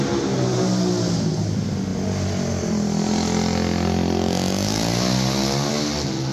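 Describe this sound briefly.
Race motorcycles lapping an indoor dirt flat track.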